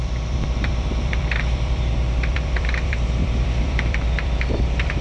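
A fishing boat's engine running with a steady low hum, with light irregular clicks and rattles over it.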